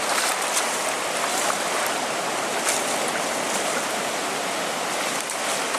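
Shallow surf washing over sand, a steady foamy hiss with scattered small splashes and crackles.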